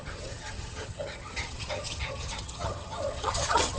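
Dog whining faintly in short, scattered whimpers, with a few light clicks near the end.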